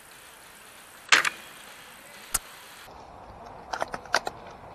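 Airsoft Lee Enfield bolt-action rifle firing one shot, a sharp crack about a second in, followed by a single sharp click about a second later. Near the end comes a quick run of four or five clicks.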